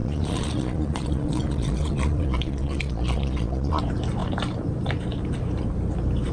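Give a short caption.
Golden retriever chewing a large piece of cooked steak: wet smacking and irregular clicks of teeth gnawing the meat, over a steady low hum.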